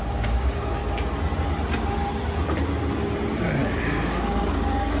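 Footsteps on a wooden deck, a few light knocks under a second apart, over a steady low rumble.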